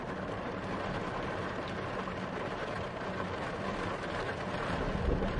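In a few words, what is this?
engine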